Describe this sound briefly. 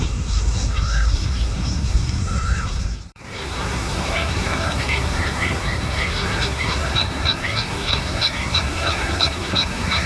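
A chorus of many birds calling: chirps, curling whistles and quick runs of high notes, over a low steady rumble.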